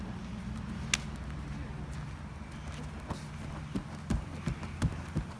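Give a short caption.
Irregular thuds of a gymnast landing and rebounding on an inflatable air track while tumbling.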